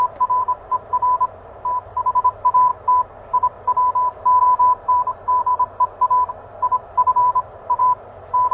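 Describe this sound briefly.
Morse code (CW) from a pocket uSDR/uSDX-clone HF transceiver's speaker: a tone of about 1 kHz keyed on and off in dots and dashes over the radio's steady receiver hiss.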